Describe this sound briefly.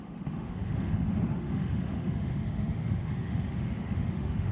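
Backpacking gas-canister stove burning steadily under a saucepan of water heating to the boil.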